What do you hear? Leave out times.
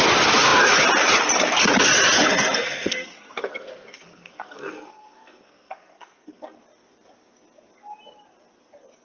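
A small plane's engine drone building and shifting in pitch as it comes in low.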